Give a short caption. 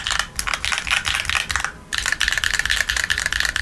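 Typing on an AEboards Kangaroo mechanical keyboard with lubed Blaecks switches, a thick aluminium plate in top mount and GMK keycaps: steady runs of key clacks broken by a few short pauses.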